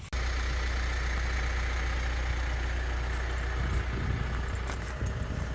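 A motor vehicle running: a steady low engine drone with road noise, starting abruptly a moment in, with a few light knocks about two-thirds of the way through.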